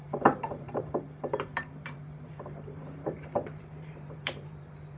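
Clinks and knocks of a glass vinegar bottle and a spoon being handled on a kitchen counter, mostly in the first two seconds, with a sharp last clink about four and a half seconds in. A steady low hum runs underneath.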